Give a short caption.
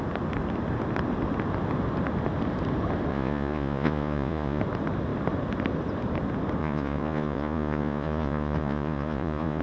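Steady wind and surf noise, with wind buffeting the microphone and scattered faint ticks through it.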